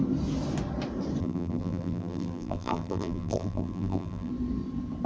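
A few light clicks and knocks as a small wooden offcut is handled and set down on a router table's metal insert plate against the bit, the sharpest about two and a half seconds in. A low steady hum runs underneath; the router itself is not running.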